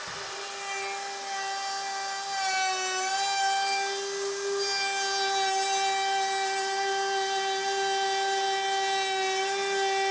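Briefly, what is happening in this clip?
Handheld router with a slot-cutting bit running with a steady motor whine as it cuts a spline slot into the edge of the wood floorboards, with the sound of the bit chewing through the wood.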